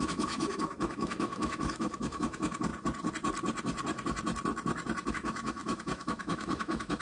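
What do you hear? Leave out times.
A pound coin scraping the latex coating off a paper scratchcard in rapid back-and-forth strokes.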